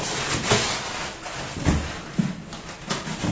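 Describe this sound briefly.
Expanded-polystyrene packing insert being handled inside a cardboard box.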